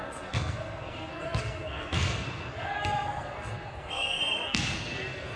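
Volleyball being hit during a rally: several sharp slaps of hands on the ball, echoing in a large hall, with voices calling.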